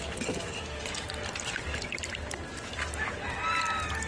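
A faint drawn-out animal call, a held tone with overtones starting about three seconds in, over scattered light clicks and knocks.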